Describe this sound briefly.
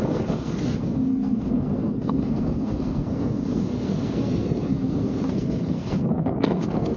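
Wind buffeting the microphone of an Insta360 X3 action camera carried downhill at skiing speed: a loud, steady low rumble, with the hiss of skis carving through snow under it.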